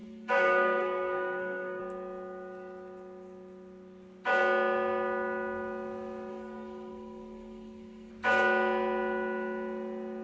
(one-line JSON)
{"title": "Troyes, France - Cathedral bells", "date": "2017-08-03 09:00:00", "description": "The cathedral bells ringing nine. These bells are heavy and old, but it's only an heap of terrible cauldrons. Linkage are completely dead, it's urgent to make works inside the bell tower. A sad bell ringing, this could be better.", "latitude": "48.30", "longitude": "4.08", "altitude": "110", "timezone": "Europe/Paris"}